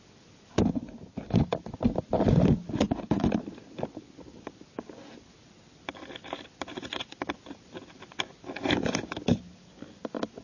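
Irregular knocks, clicks and scraping of objects being handled close to the microphone, in two busy spells with scattered ticks between and one last knock near the end.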